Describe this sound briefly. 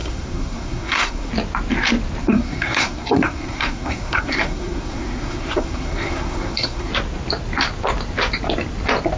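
Close-miked chewing of a macaron, mouth closed.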